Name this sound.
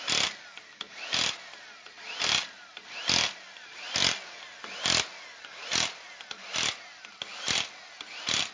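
impact wrench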